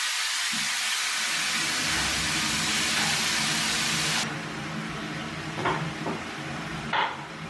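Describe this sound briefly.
Bulgogi frying in a pan, a loud steady sizzle that starts and stops abruptly.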